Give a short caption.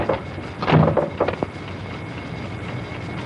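A door being shut.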